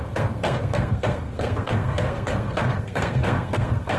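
A dog lapping at the metal spout of a water bottle clipped to its crate, each lick a sharp click in a steady rhythm of about four a second.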